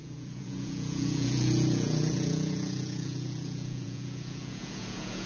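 A passing road vehicle's engine, growing louder to a peak about one and a half seconds in and then slowly fading away.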